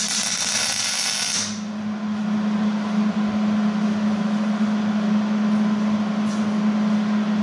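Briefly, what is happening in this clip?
Electric arc welder crackling as a steel pipe post is welded to a steel wheel rim.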